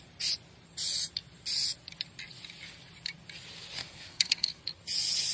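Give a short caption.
Aerosol can of black spray paint hissing in short spurts onto a plastic planter: about eight quick bursts, the last one longer.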